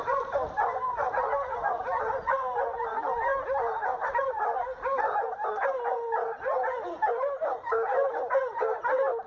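Pack of hunting hounds baying together in full cry, many voices overlapping without a break.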